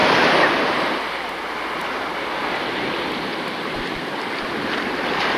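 Ocean surf washing onto the beach, a steady rush of breaking waves that swells louder at the start and again near the end.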